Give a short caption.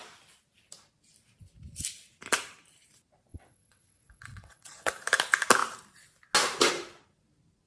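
Small plastic containers being handled and opened.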